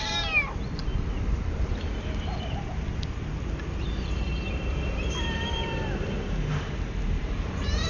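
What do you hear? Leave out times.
A kitten meowing.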